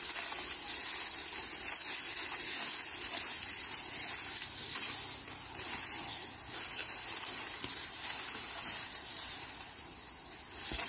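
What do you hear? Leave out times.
Dry plant stalks rustling and crackling, with irregular sharp snaps, over a steady high hiss.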